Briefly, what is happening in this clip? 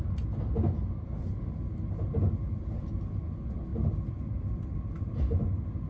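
Cabin noise inside a Shinkansen bullet train running along the line: a steady low rumble with scattered light clicks and a faint steady whine.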